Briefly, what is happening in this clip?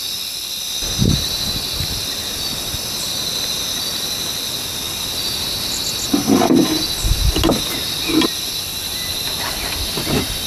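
Insects chirring steadily in the background.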